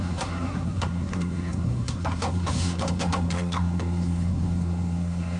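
Scattered light clicks and taps as an aftermarket air filter is twisted back and forth and pushed onto its billet adapter on a small engine, over a steady low hum.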